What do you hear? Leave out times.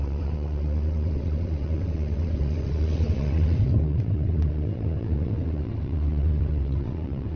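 Car driving along a flooded, rain-soaked road, heard from inside the cabin: a steady low rumble of engine and tyres.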